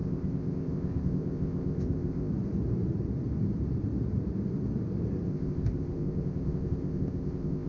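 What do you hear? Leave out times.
Steady in-flight cabin noise of an Embraer ERJ-190 airliner: a constant low rumble of its GE CF34-10E turbofan engines and airflow past the fuselage, heard from a window seat inside the cabin.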